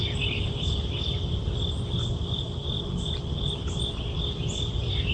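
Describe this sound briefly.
Night insect chorus: a steady high cricket trill.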